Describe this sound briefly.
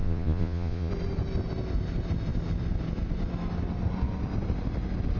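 Motorcycle riding at speed.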